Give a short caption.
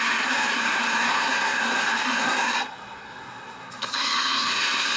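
A gouge cutting the inside of an acacia bowl spinning on a Laguna 1836 wood lathe: a steady hiss in two long passes.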